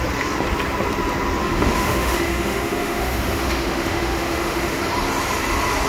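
Ecovacs Deebot OZMO T8 AIVI robot vacuum running on a hardwood floor during a vacuum and wet-mop pass: a steady whir from its suction motor and brushes, with a few light clicks.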